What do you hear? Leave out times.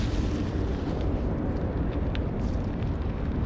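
Wind buffeting the microphone over the rumble and rattle of a mountain bike rolling along a leaf-covered dirt trail, with scattered clicks and crunches.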